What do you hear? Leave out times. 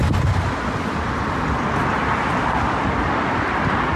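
Steady road traffic noise from cars on the road below.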